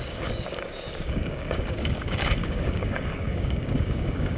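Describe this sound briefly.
Bicycle tyres rolling over a loose gravel track with wind buffeting the microphone, the bike rattling and knocking over bumps.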